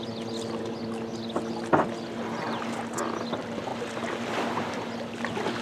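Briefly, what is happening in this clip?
Yamaha XLT800 WaveRunner's three-cylinder two-stroke engine running at speed as a steady drone.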